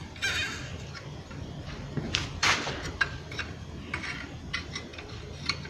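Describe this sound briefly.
Light metal clinks and scrapes of a steel rod used as a fid, worked through the red-hot loops of a steel knot clamped in a vise.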